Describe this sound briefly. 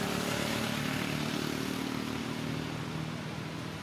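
A motor vehicle driving past.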